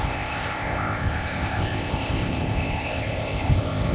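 Gleaner S98 combine harvester driving slowly at close range, its engine running with a steady low drone.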